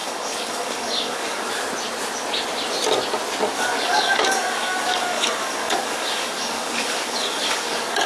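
Light plastic clicks and taps from a brick-built toy spaceship model being handled and turned, a handful of them, the loudest about four and a half seconds in. Under them runs a faint steady background with short high chirps and buzzing.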